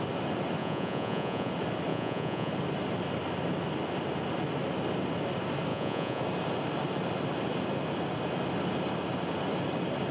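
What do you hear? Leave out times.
Harbour Air floatplane's engine and propeller running steadily in cruise, heard from inside the cabin as a loud, even drone.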